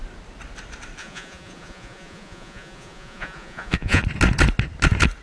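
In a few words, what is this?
paintball marker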